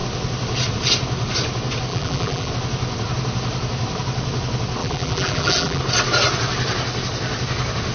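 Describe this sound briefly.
A motor running steadily at a constant speed.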